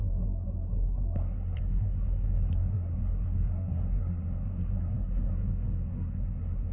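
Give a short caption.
Tractor diesel engine running steadily under load while pulling a reversible mouldboard plough through soil.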